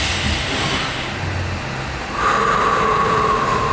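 A man's deep meditative breathing: a long inhale through the nose, then after a short pause a louder, longer exhale out through the mouth.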